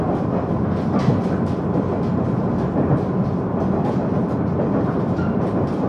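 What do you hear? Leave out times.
KiHa 100 diesel railcar running along the line, heard from inside the car: a steady rumble of engine and wheels on rail, with irregular clicks from rail joints and a thin steady whine.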